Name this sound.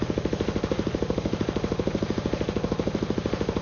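circular saw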